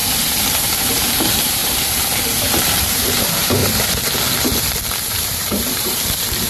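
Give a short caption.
Sliced bitter gourd sizzling in hot oil in a metal karahi, stirred with a metal spatula that now and then knocks and scrapes against the pan.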